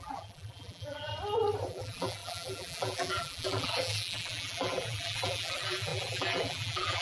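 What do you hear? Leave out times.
Sliced onions and green chillies sizzling as they fry in oil in a kadai, while a spatula stirs them with irregular knocks and scrapes against the pan.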